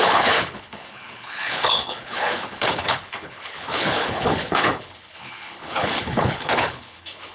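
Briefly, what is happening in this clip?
A large stiff sheet draped over a wooden bin being lifted and dropped back several times, rustling and flapping with knocks against the wood.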